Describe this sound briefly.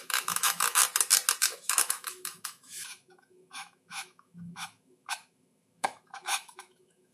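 Popsicle-stick wooden parts being handled and fitted together: light clicks, knocks and rubbing of wood on wood.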